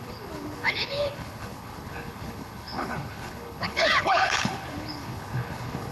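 Children's high-pitched shouts during a football drill: a short cry about a second in, then a louder burst of yelling around four seconds in, ending with a sharp knock.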